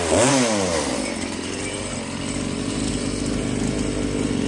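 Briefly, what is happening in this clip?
85cc big-bore two-stroke Makita chainsaw on its stock muffler, blipped up and down again and again while cutting into a log round, its pitch rising to high revs and dropping back each time. A fresh chain is being broken in with short throttle blips rather than held wide open.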